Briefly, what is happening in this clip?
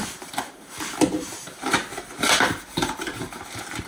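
Cardboard packaging being handled: a black cardboard box and its inserts lifted out, slid and set down, with scattered scrapes and light knocks.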